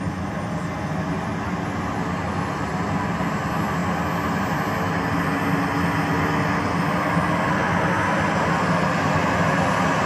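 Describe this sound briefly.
Airbus H135 helicopter's twin Pratt & Whitney PW206B3 turboshaft engines running on the ground before take-off.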